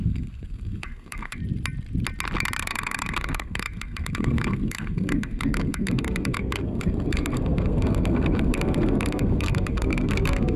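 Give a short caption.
Mountain bike ridden over a gravel trail: knobbly tyres crunching on loose stones and the bike rattling over the rough surface, with steady wind rumble on the microphone.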